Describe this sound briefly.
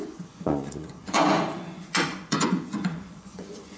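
Steel spanner clinking and knocking against a nut in repeated sharp metallic clicks at uneven intervals, as the top nut of a classic Mini's rear damper is undone a little at a time.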